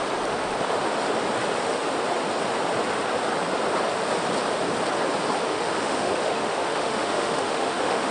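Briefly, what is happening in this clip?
Steady rush of river water pouring down a rocky cascade into a pool, with whitewater churning continuously.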